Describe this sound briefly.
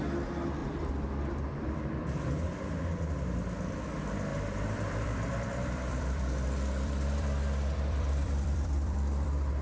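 Engines of vintage WW2 military vehicles passing in a convoy.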